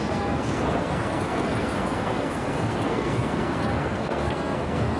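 City street ambience: a steady rumble of road traffic from passing cars.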